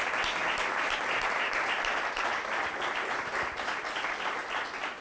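Audience applauding: many hands clapping together in a dense patter that thins out near the end.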